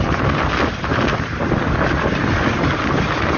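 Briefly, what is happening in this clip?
Steady road and engine noise heard from inside a moving bus, with wind gusting on the microphone at the window and heavy trucks passing close alongside.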